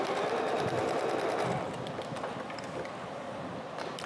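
Electric sewing machine stitching a short quarter-inch seam through fabric. It runs steadily for under two seconds, then stops.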